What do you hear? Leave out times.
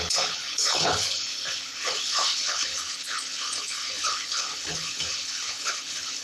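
Metal spatula scraping and knocking against a steel kadai as garlic-ginger-chilli paste is stirred into frying tomato masala, with a sizzle under the irregular scrapes.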